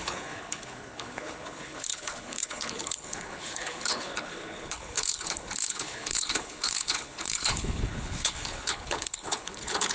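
A ring spanner working the nuts off a weeder's aluminium housing: irregular metal clicks and clinks as the spanner turns and meets the nut heads, with some dull handling thumps about seven and a half seconds in.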